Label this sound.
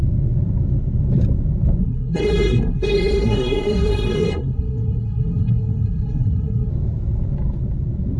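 car horn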